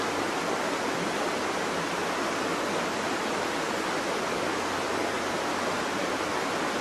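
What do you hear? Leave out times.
Steady rush of water from a mountain stream at a check dam, with a low hum underneath that drops out and comes back a few times.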